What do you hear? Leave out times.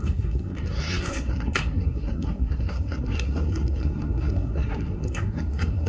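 Close-miked chewing and biting of sea grapes and leafy greens taken from a spoon: wet mouth sounds with many scattered short clicks, over a steady low hum.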